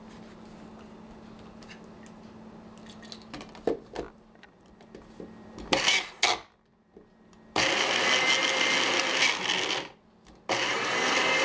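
Magic Bullet personal blender run in presses: a short burst, then two runs of about two seconds each with a brief pause between, its motor whining as the blades chop basil, garlic, sunflower seeds and olive oil into pesto. Before that, a few clicks and knocks as the filled cup is set onto the motor base.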